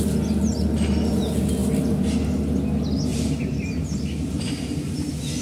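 Rural hillside ambience: small birds giving scattered short chirps over a steady low rumble.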